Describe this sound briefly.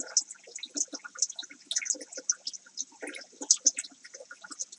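Filtered water from a DIY pond filter splashing and bubbling into a goldfish stock tank: a continuous, irregular crackle of small splashes, with a faint steady hum underneath.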